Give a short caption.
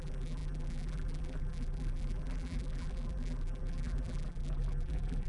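The four Engine Alliance GP7200 turbofans of an Airbus A380, heard inside the cabin: a steady low rumble with a faint whine.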